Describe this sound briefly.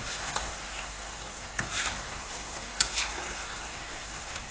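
Sliced chilies, tomato and shallots sizzling loudly in hot oil in a wok.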